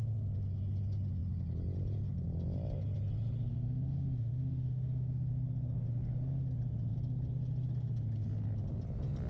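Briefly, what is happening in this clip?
ATV engine idling steadily close by.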